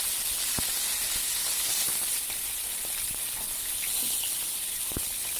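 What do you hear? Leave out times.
Marinated fish pieces sizzling steadily as they shallow-fry in hot oil in a wok, with scattered sharp pops and clicks.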